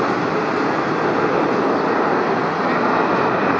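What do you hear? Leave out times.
Jet airliner landing.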